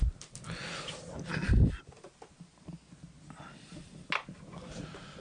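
Small aluminium machine parts handled on a wooden workbench: scattered light metal clinks and knocks, with a dull thump about one and a half seconds in and a sharp click near the end.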